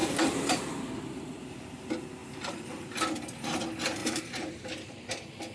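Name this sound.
hydraulic breaker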